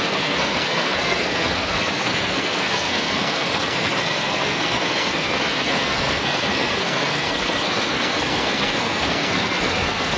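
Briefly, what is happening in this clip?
Heavy rain pouring steadily onto corrugated metal roofs: a loud, even hiss with no let-up.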